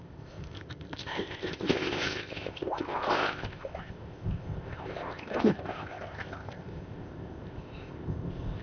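Water splashing and sloshing as a caught snook is held in the shallows and revived by hand, with a sharper splash a little past the middle.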